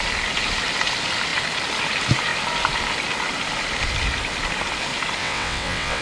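Chicken pieces frying in hot oil in a pot over a wood fire: a steady, even sizzle with a few faint clicks.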